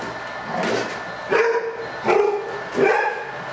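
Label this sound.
dog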